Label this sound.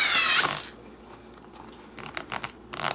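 leather handling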